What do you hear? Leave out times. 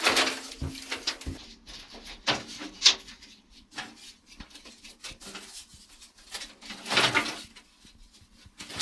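Split bamboo slats clattering and scraping against each other and the packed-earth floor as they are handled and laid side by side, in irregular bunches of knocks with pauses between.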